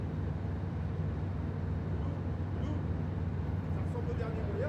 Soundscapes > Urban
Saint Nazaire motor boat voices
2 men on a small boat working in Saint Nazaire.
ambiance, dock, Saint-Nazaire, ship, work, boat, people, voices, engine, harbour, ambience, men, field-recording, city, docks, port